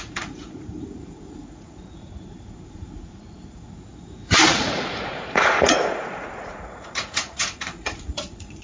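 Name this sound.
rifle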